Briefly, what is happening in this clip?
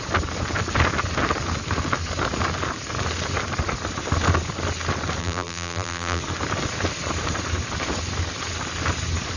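Longtail boat's engine running steadily under way, a constant low drone, with wind buffeting the microphone.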